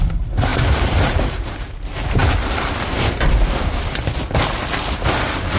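Rummaging through a dumpster: continuous rustling and crinkling of bags and packaging, with several sharp knocks and crunches as items are shifted.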